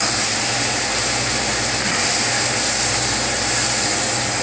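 Chicken pan-frying in a skillet, a steady sizzle, with a faint click about a quarter of a second in and a low steady hum underneath.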